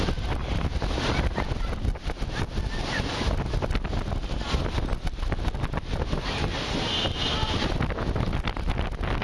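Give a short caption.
Wind noise on the microphone, a continuous low rumble with a busy pedestrian street faintly underneath.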